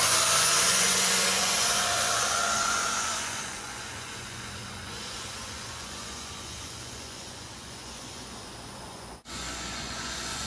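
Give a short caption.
Homemade electric motorcycle riding off and passing by: a faint motor whine that glides in pitch as it pulls away, over tyre and wind noise.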